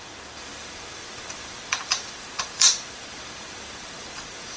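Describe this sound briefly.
A few scattered light metal clicks and taps as the small tool-post parts of a bench hand shaper are fingered and adjusted.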